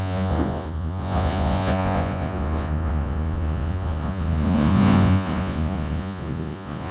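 Engine of a small Suzuki Carry pickup loaded with cassava, running as the truck drives slowly over rough dirt: a steady low hum whose deepest part fades about four and a half seconds in. A brief voice-like call is heard about four and a half seconds in and again near the end.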